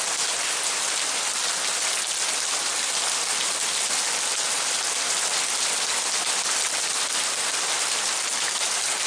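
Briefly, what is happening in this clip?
Steady rain falling, an even, unbroken hiss of dense patter.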